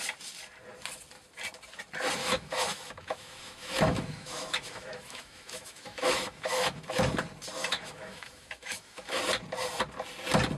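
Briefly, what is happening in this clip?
A Bark River Wilderness Explorer's CPM Cru-Wear steel blade is worked back and forth through rope in a weighted cutting-test rig, rasping on each stroke.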